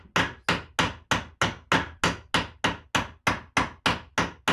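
Hand hammer striking metal held in a bench vise: a steady run of sharp blows, about three a second, forming wire rivets in a die.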